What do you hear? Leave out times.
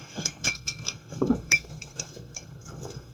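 Spoon clinking against a drinking glass of water while slime activator is stirred in.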